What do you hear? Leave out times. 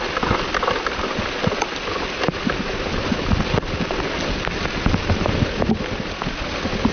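Rain pattering on a 360 action camera as a mountain bike rolls down wet dirt singletrack, with many sharp ticks and knocks from the bike over the trail.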